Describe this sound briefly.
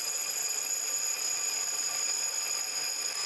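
Bench grinder wheel grinding the edge of a forged steel axe head: a steady, high-pitched grinding whine that holds on without a break.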